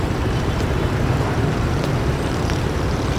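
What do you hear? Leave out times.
Outdoor street ambience: a steady low rumble of distant traffic starts abruptly from silence.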